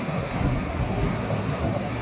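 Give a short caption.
Rough sea surging and breaking against the concrete blocks of a harbour breakwater, a steady wash that grows louder.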